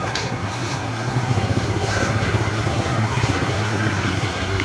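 A small engine idling steadily, a low, fast-pulsing hum, with faint background voices.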